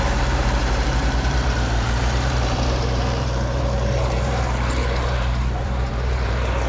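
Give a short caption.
A bulldozer's heavy diesel engine running steadily while working.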